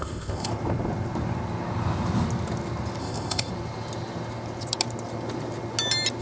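A steady low motor hum, with a few light clicks and clinks of clothes hangers being hung on an outdoor drying rack. About five and a half seconds in, a brief shrill high-pitched tone is the loudest sound.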